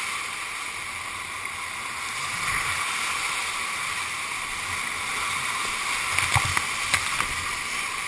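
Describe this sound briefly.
Whitewater rapids rushing steadily around a kayak, recorded on a GoPro, with sharp knocks and splashes several times as paddle strokes and waves hit the boat and camera.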